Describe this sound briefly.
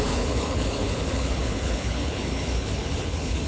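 Norfolk Southern diesel locomotives hauling a double-stack intermodal freight train past.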